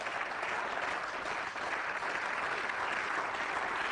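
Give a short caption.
Members of parliament applauding: many people clapping steadily.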